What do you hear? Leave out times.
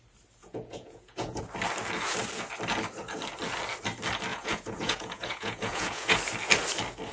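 Gloved hands fitting a wire into the terminal of a 40 amp double-pole circuit breaker and tightening its lug screw.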